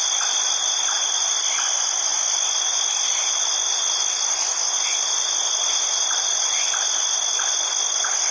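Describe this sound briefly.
A steady chorus of crickets: continuous high-pitched trilling that never breaks.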